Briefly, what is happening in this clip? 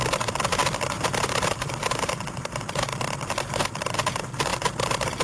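Continuous loud ride noise from a bike-mounted camera rolling over a gravel track: a steady rumble with constant fine rattling and buffeting.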